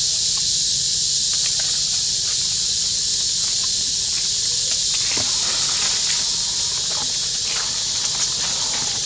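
Steady high-pitched drone of an insect chorus, with scattered soft rustles and clicks from a monkey walking over dry leaf litter.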